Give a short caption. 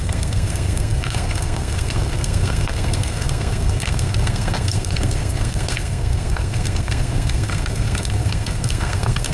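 Wood fire burning in a fireplace, crackling and popping in many sharp, irregular snaps over a steady low rumble.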